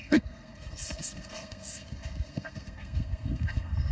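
Quick footsteps of an athlete's shoes patting and scuffing on artificial turf during a footwork drill. A short shouted command comes about a third of a second in.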